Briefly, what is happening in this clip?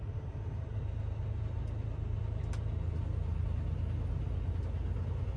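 Semi-truck cab interior at road speed: steady diesel engine drone and road rumble.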